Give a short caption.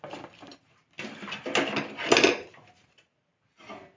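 Dishes being handled and set down on a table: irregular clatters, knocks and scrapes of serving trays and a china plate, some with a brief ring.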